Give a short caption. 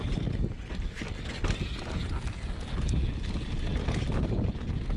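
Mountain bike descending a dirt trail: knobby tyres rolling over the ground while the bike rattles and knocks over roots and bumps, with wind buffeting the microphone.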